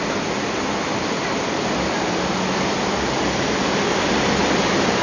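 SMRT C151 metro train pulling into the station, a steady rumble of wheels and running gear that grows gradually louder as it approaches.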